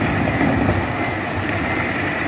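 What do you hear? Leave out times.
Cars driving past at close range.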